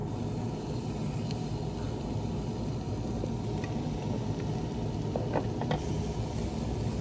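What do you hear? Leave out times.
Thinly sliced meat sizzling on a hot round griddle plate, a steady hiss over a low rumble.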